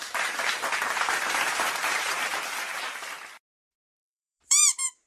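Canned applause: a crowd clapping for about four seconds, starting and cutting off abruptly. About a second later comes a brief high warbling tone.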